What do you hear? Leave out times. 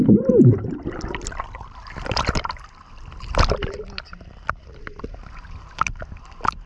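Seawater sloshing and splashing around a camera held at the surface.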